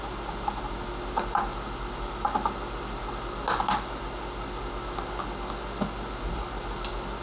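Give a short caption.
About a dozen irregular sharp plastic clicks and taps from hands handling a bare motherboard's memory modules and cables, over a steady low background noise.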